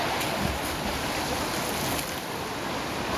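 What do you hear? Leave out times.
Steady noise of splashing water from several swimmers doing laps in an indoor pool, with front-crawl strokes churning the water.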